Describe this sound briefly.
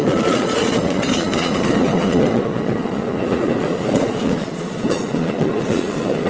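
NJ Transit Multilevel double-deck passenger coaches rolling past, wheels clattering over the rail joints.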